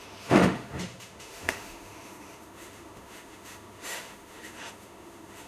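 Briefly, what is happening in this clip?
Dough being kneaded and thumped by hand on a wooden pastry board.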